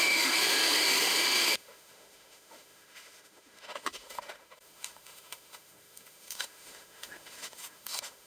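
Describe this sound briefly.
A Shapeoko 3 XL CNC router's spindle spins up.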